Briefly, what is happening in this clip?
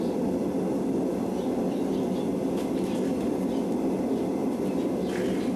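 Gas forge burner running, a steady, unbroken rushing noise.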